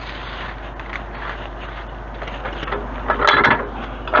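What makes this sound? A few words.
chain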